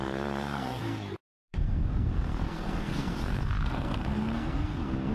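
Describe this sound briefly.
Several dirt bike engines racing on a motocross track, each revving up and down repeatedly as the bikes accelerate and back off.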